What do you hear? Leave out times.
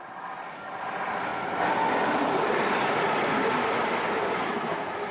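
Northern Class 195 diesel multiple unit passing at speed without stopping.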